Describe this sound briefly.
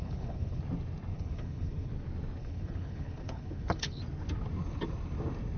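Car driving, its engine and tyre noise a steady low rumble heard from inside the cabin.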